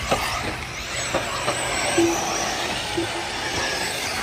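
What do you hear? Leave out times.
Several 1/8-scale nitro RC truggies racing, their small glow engines buzzing and revving up and down at shifting pitch.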